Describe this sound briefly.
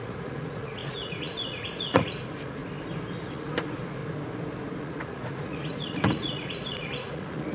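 Honeybees buzzing in a steady hum around an open hive.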